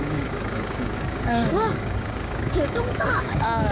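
A woman talking over a steady low rumble, the engine and road noise of a moving vehicle.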